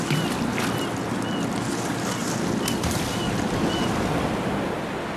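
Sea and fishing-boat deck noise: a steady wash with scattered knocks, under a string of short high calls that stop about four seconds in. The level eases off near the end.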